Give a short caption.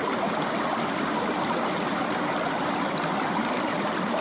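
Shallow rocky stream running and babbling over stones, a steady rush of water.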